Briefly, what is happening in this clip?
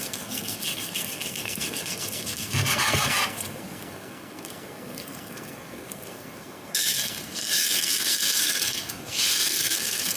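A kitchen knife sawing through a kimbap roll of nori and rice on a wooden cutting board, in fine, fast strokes.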